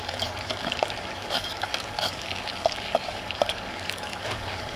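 Goose fat sizzling in a hot Ridge Monkey pan, a steady crackle of small pops.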